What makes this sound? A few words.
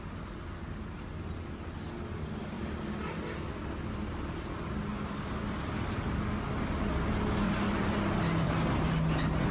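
traffic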